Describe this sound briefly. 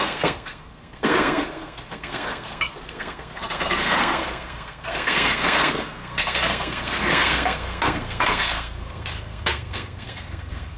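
Irregular scraping and clattering of tools working a mix of sand, gravel and cement, many short strokes, over a steady low hum.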